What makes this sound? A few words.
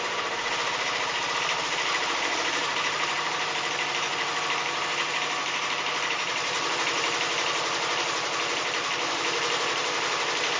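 diesel engine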